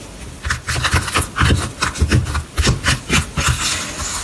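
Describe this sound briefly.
Metal spoon stirring and scraping a wet, clumpy mixture in a plastic cup.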